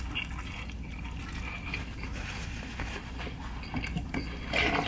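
A person chewing a mouthful of burrito: soft, wet mouth sounds that grow louder near the end.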